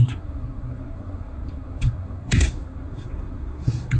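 Typing on a computer keyboard: a quick run of keystrokes at the start, then a few isolated clicks, the loudest about two and a half seconds in.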